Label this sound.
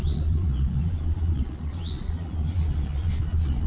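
bird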